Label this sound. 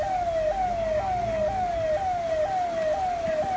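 siren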